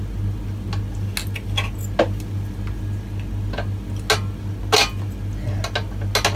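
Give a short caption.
Irregular clicks and taps of a screwdriver working a bolt into a metal desk frame, with a couple of sharper knocks, over a steady low hum.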